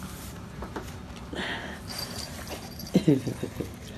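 Two small dogs playing tug with a plush toy on a bed: soft scuffling, with a short breathy snuffle about halfway through. A person laughs briefly near the end.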